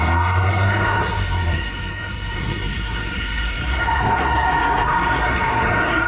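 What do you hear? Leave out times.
Great Lakes Central Railroad diesel locomotive sounding its multi-chime air horn as it approaches.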